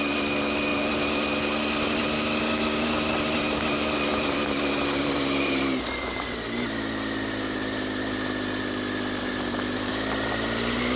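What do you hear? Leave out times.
Adventure motorcycle's engine running at steady revs on a dirt road.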